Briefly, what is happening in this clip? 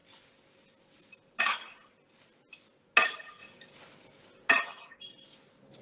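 Metal fork and spoon scraping and clinking against a terracotta dish while tossing shredded salt cod, onions and crispy straw potatoes.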